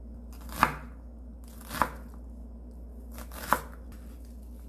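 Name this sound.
chopping and frying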